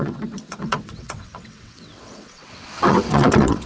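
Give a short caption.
Irregular knocks, bumps and scrapes of hands and gear moving against a plastic kayak hull, several separate bursts with quieter gaps between.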